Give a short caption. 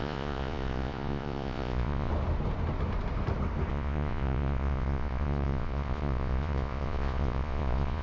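Passenger train running along the line, heard from inside the carriage: a steady low rumble of wheels on the rails. A few abrupt changes in tone, where short clips are joined.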